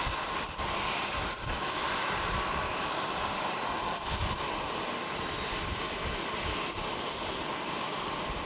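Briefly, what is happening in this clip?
Jet engines of a Boeing 787-9 running at low thrust as the airliner taxis, a steady hiss with a thin whine near 1 kHz. Irregular low gusts of wind buffet the microphone.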